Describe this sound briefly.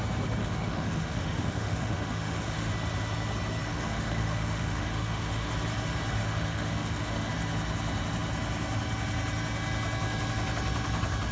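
Helicopter engine and rotor running in a steady drone with a steady whine, heard inside the cockpit.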